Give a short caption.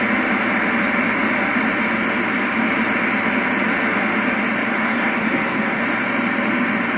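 Television set hissing with steady static from an untuned, no-signal screen.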